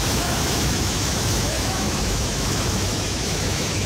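Waterfall close by: a loud, steady rush of water plunging into a pool and churning.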